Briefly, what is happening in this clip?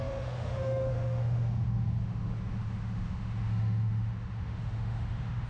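Road traffic passing: car and pickup engines running.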